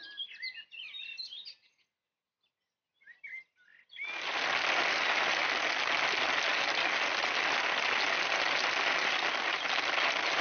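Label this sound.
rain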